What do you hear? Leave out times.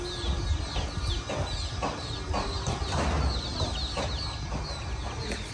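Farmyard chickens clucking amid a constant stream of short, high, falling chirps, with a few scattered knocks.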